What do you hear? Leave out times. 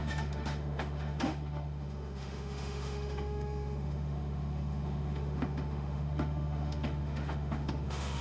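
Kubota mini excavator's diesel engine running steadily under load while clearing forest.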